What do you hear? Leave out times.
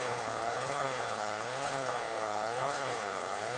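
New West 707 two-stroke chainsaw ripping a squared log lengthwise along the grain.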